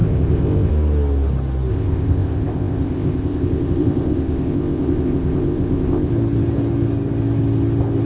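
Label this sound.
jet boat engine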